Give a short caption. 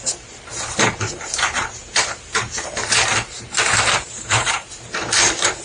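Gloved hands working stiff insulated wires into a circuit breaker in a metal electrical panel: irregular small clicks, knocks and rubbing throughout.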